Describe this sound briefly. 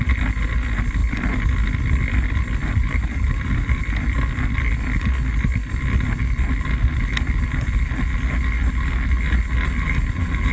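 Steady rush of wind over an onboard action camera's microphone on a track bicycle racing around a wooden velodrome.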